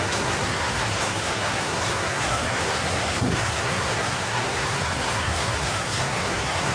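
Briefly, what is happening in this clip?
Steady rain falling, an even hiss dotted with many small drop ticks.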